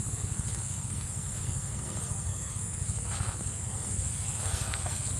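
Steady high-pitched insect drone, with a low rumble underneath and a couple of faint, brief sounds in the middle.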